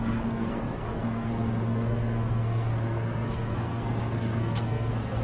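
Steady low hum of a motor vehicle engine running at constant speed, with a few faint ticks.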